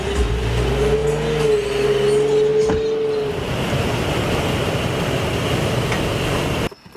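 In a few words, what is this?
car horn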